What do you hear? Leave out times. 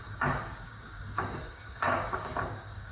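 Hands pressing and turning an egg-dipped bread roll in breadcrumbs in a ceramic bowl: a series of about eight short, irregular knocks and scrapes.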